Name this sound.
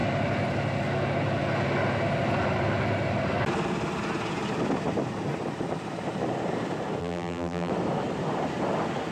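helicopter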